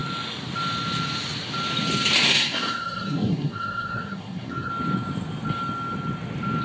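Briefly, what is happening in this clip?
A vehicle's backup alarm beeping steadily over a heavy machinery engine rumble.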